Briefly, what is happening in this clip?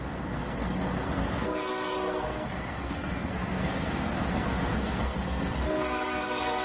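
Union Pacific diesel freight locomotives passing close by. The multi-chime air horn sounds a series of short and long blasts over the steady rumble of the engines and wheels on the rails.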